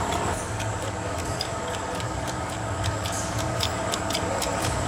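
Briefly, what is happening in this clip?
Hydraulic shop press being worked to push a new wheel bearing into a hub carrier: light, irregular ticking clicks over a steady mechanical hum.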